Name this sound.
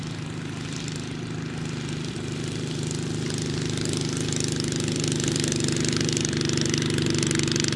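aircraft engine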